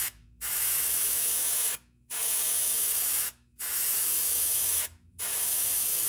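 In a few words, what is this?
airbrush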